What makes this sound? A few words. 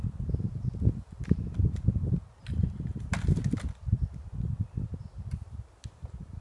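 wind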